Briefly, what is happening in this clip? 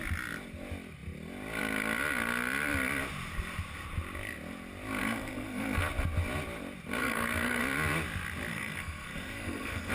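Motocross bike engine revving hard, its pitch climbing and falling again and again as the rider accelerates and backs off over the track's jumps, heard from a helmet-mounted camera.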